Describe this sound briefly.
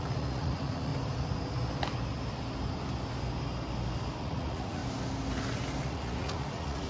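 A steady low mechanical hum.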